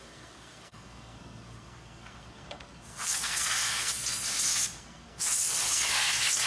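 Compressed-air blow gun blasting a stack of steel connecting rods: two hissing blasts of about a second and a half to two seconds each, a short pause between them.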